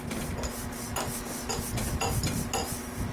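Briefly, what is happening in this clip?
Irregular metallic clinks and taps of a hand tool and small parts against an MG 1275 engine block, about a dozen sharp strikes.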